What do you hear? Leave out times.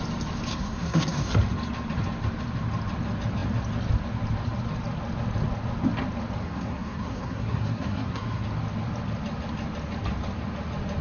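Twin-tub washing machine with water in the wash tub: a steady low hum under water noise.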